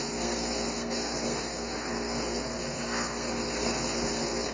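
Airbrush spraying paint at low pressure: a steady high hiss of air that cuts off near the end.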